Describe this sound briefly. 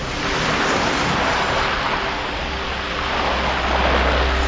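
Sea waves breaking on the shore one after another.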